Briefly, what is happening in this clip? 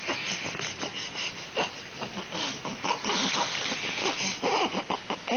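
Newborn baby making faint grunty vocal sounds and breathing noises, with a few soft clicks scattered through.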